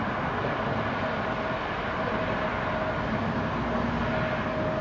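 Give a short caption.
Pratt & Whitney geared turbofan engines of an Airbus A320neo airliner during its landing.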